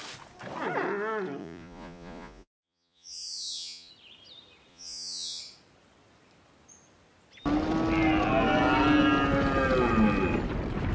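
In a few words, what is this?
animal calls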